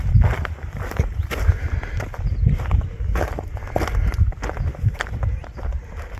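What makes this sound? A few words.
footsteps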